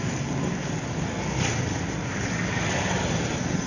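Small vehicle engine running steadily while riding along a road, with road and wind noise.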